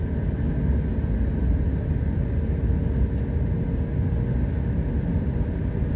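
Steady low rumble of a vehicle being driven, engine and road noise heard from on board, with a faint steady hum that fades out about four and a half seconds in.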